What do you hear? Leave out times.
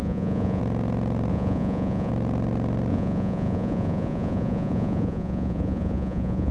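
Triumph Scrambler 1200 XC's 1200 cc parallel-twin engine heard from the saddle at riding speed.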